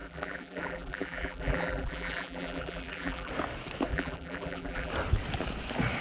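Full-suspension enduro mountain bike riding down a rough forest trail: tyres crunching over dirt, leaves and rocks, with frequent irregular knocks and rattles as the bike hits roots and stones.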